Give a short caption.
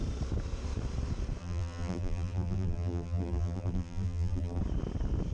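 Yamaha Super Ténéré's parallel-twin engine running while the motorcycle is ridden on a dirt road. The engine note holds steady for stretches and rises and falls with the throttle in between, over rough road and wind noise.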